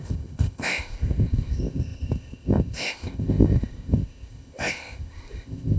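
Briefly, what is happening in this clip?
A man breathing hard through push-ups with a child on his back.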